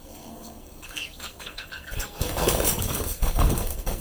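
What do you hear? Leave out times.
Budgerigars chirping and chattering in short bursts, with scattered light clicks.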